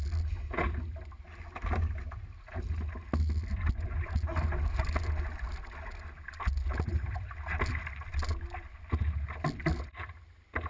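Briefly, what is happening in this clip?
Water rushing and splashing around a stand-up paddleboard, picked up by a GoPro camera on the board's nose, with a heavy low rumble that comes and goes.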